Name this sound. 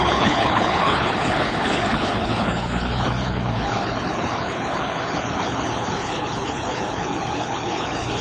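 tram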